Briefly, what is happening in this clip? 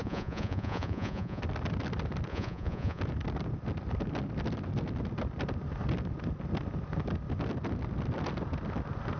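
Heavy wind buffeting on the microphone of a motorcycle cruising at motorway speed, with the bike's engine and road noise running steadily underneath.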